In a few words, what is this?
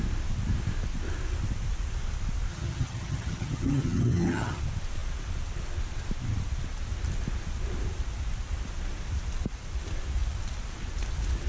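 rain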